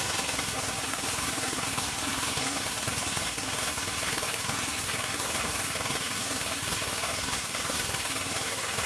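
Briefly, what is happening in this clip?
Rebuilt Mazda BP 1.8-litre four-cylinder engine on its first start after the rebuild: a click.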